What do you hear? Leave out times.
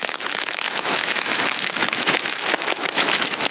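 Strong wind blowing across the microphone over the steady rush of heavy surf breaking on the beach, storm waves driven in ahead of a hurricane.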